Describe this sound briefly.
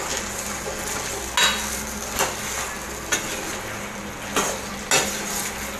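Metal spatula stirring cubed brinjal in a stainless steel pan, scraping and clinking against the pan at irregular moments, over a low steady sizzle of frying in oil.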